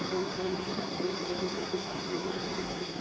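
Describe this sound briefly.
Duewag GT8 articulated tram: a steady electrical hum inside the car.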